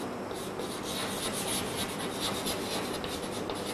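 Chalk writing on a blackboard: faint scratching with many short, quick strokes.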